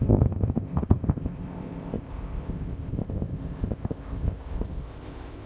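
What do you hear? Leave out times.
Wind buffeting a phone's microphone.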